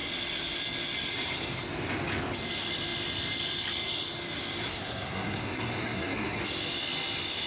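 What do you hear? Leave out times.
DEALE multi-blade circular saw (board edger) running, its blades ripping boards fed through one after another.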